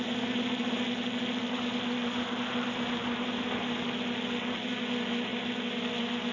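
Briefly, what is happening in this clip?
Multirotor drone's motors and propellers humming steadily as it hovers, the pitch holding even throughout.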